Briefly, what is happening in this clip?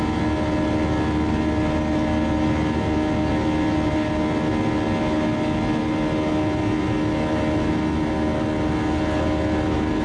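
IAE V2500 turbofan engines of an Airbus A320 at climb power, heard inside the cabin: a steady drone with several steady whining tones over a low rumble.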